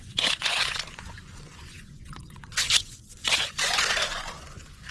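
Ice skimmer scooping slush and ice chips out of a freshly drilled ice-fishing hole: several wet, crunching scrapes and sloshes.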